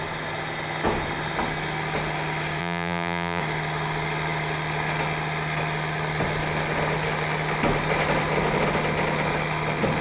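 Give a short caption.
Eagle OTR debeader running as it pulls the bead bundles out of a large radial OTR tire.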